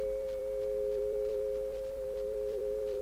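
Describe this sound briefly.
Background drone of two steady pure tones sounding together, one a little higher than the other, the lower one slowly swelling and fading.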